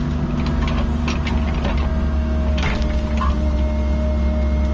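Cat 306 mini excavator's diesel engine running steadily with a hydraulic whine, while wood cracks and snaps several times as the machine works into pine trees, the loudest crack about three seconds in.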